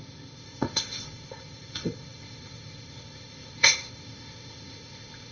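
A few short clinks and clatters of dishes and cutlery at a meal, the loudest about three and a half seconds in, over a steady low hum.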